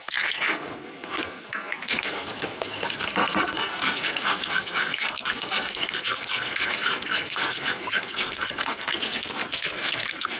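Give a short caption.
Raw eggs being beaten in a white tray: a utensil clicks and scrapes rapidly against the tray through the egg.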